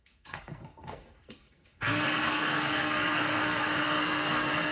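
Small electric food processor blending a chimichurri of parsley, olive oil and vinegar. A few short knocks of handling come first; about two seconds in the motor starts and runs steadily with a constant hum.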